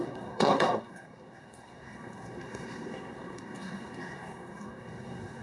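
Water splashing into a bowl of pakora batter about half a second in, then a hand mixing and squishing the thick gram-flour batter with onions.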